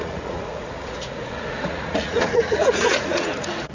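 A heavy truck driving past on the street. About two seconds in, short pitched calls and a few knocks come in over it.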